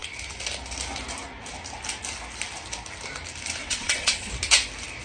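Wrapping on a single cake portion crinkling as it is unwrapped by hand: light, irregular crackles, with a sharper one near the end.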